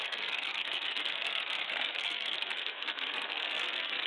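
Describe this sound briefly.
Strings of firecrackers going off in one continuous rapid crackle that never lets up.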